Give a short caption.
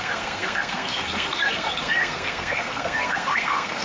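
River water running over rocks.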